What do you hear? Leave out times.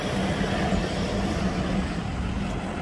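Heavy truck and highway traffic noise: a steady diesel rumble with a low hum.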